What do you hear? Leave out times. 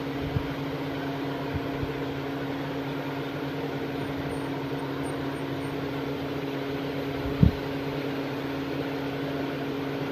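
Steady low mechanical hum of a running motor, as from a room fan or appliance.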